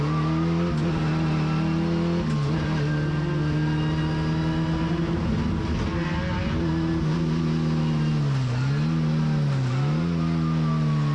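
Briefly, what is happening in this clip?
Race car engine heard from inside the cabin, pulling hard under throttle.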